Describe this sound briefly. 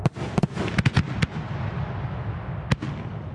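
Fireworks display.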